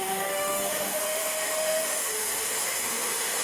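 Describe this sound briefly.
Electric multiple-unit train's traction motors whining in several tones that rise slowly in pitch as it gathers speed, over steady wheel-on-rail noise.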